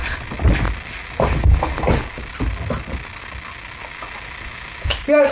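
A few light knocks and thuds of a water bottle landing on a tabletop in the first half, then a voice near the end.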